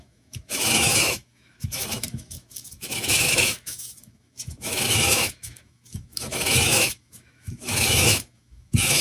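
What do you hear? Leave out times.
Green alcohol marker rubbed in repeated strokes over crepe paper, a dry scratchy rub with each stroke as the paper is coloured.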